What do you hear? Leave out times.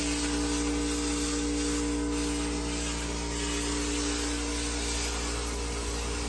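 Power tools running during metal fabrication work.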